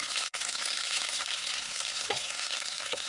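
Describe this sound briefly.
Chicken drumsticks frying in oil in a pan: a steady sizzling hiss with occasional sharp spits and pops.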